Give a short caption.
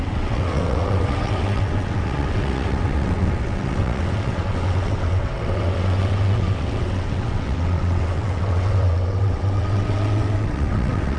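Motorcycle engine running at low road speed, a steady low rumble whose pitch rises and falls several times as the throttle opens and closes.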